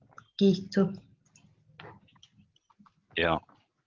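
Light clicking of a computer keyboard as a word is deleted and retyped, with two short voice sounds about half a second and a second in and a spoken 'yeah' near the end.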